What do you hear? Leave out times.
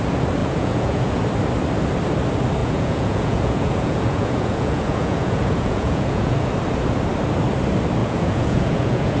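Steady rush of a fast mountain river running over rocks in whitewater rapids.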